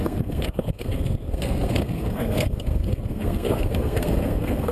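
Honda GoldWing GL1500's flat-six engine running while the bike rides over a loose gravel track, with wind buffeting the helmet-mounted microphone and frequent knocks from stones and bumps.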